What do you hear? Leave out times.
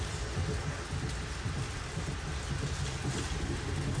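Moving passenger train heard from inside the carriage: an uneven low rumble of the car running along the track.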